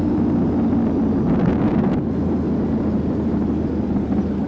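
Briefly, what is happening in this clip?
Quad bike (ATV) engine running while riding.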